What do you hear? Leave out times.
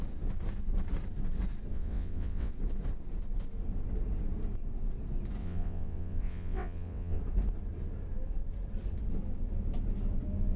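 Zhong Tong LCK6107H bus heard from the driver's cab while driving: a steady low engine drone and road rumble with rattles from the cabin.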